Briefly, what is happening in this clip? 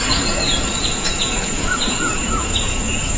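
Natural ambience of a tropical forest clearing: steady insect chirring with many short clicking calls and scattered bird calls.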